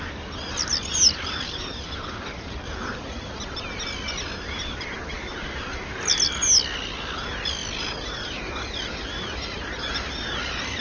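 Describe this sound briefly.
Wild birds calling and singing.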